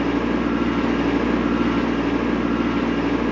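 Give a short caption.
Kubota B2601 compact tractor's three-cylinder diesel engine running steadily as the tractor drives along, carrying a three-point-hitch wood chipper.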